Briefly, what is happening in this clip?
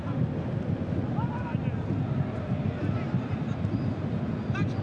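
Live football match ambience in an empty stadium.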